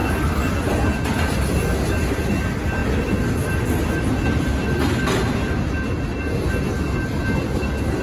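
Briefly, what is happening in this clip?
Freight train cars rolling past at a grade crossing: a steady rumble of steel wheels on rail.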